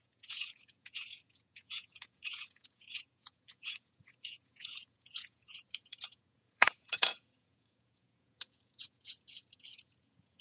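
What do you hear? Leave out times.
Small metal tool parts ticking and scraping as the IE tool is turned on the Vapor Pin's threads and taken apart by hand.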